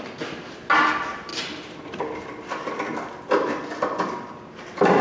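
A pry bar levering rubber exhaust hangers off their hangers on a car's exhaust pipe: a series of about eight metallic clanks, each ringing briefly, the loudest near the end.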